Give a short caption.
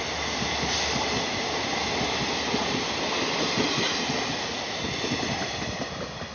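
A passenger train running past at close range. Its rumble builds as it approaches.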